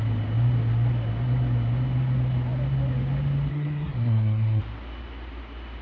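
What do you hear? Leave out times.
A vehicle engine droning steadily in a flash flood, edging slightly higher in pitch.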